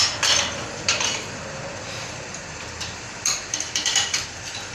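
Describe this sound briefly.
Hand tools and steel parts clinking and knocking as a steering column is fitted to a welded steel frame.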